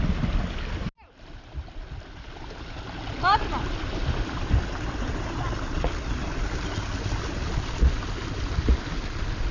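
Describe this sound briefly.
Outdoor ambience of running water and wind on the microphone.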